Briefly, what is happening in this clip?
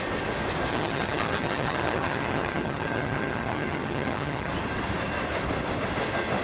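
Intermodal freight train of truck trailers on flatcars rolling steadily past at close range: continuous loud rumble of steel wheels on rail, with a faint steady ring and a few brief high squeaks now and then.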